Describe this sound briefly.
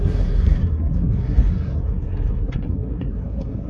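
A vehicle's diesel engine, heard from inside the cab, pulling away and accelerating. Its pitch rises and drops back several times as it shifts up through the gears, over a steady road rumble.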